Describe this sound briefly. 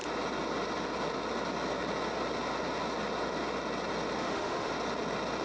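Small butterfly-type propane camp stove burning with a steady, really loud roar.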